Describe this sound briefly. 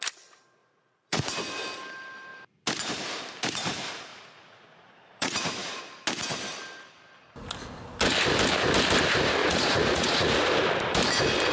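A .308 AR-10-type rifle with a 12.5-inch barrel firing.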